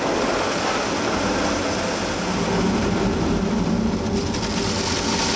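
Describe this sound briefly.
Rotating polyethylene brushes of a Christ rollover car wash scrubbing over the car amid spraying water, heard from inside the car as a rushing, swishing wash.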